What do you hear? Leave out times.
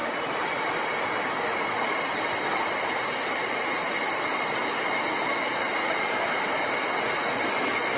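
A freight train's bogie hopper wagons rolling past at speed: a loud, steady rumble and rattle of wheels on rail.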